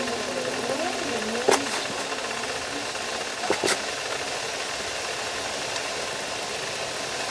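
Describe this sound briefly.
Wire-tip pyrography pen burning into pine wood: a faint steady sizzle, broken by a few sharp clicks.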